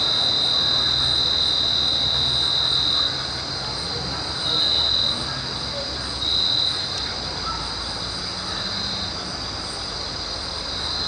Tanah Rata, Pahang, Malaysia - drone log 20/02/2913
evening ambience above the village
(zoom h2, binaural)